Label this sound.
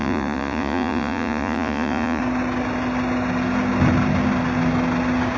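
engine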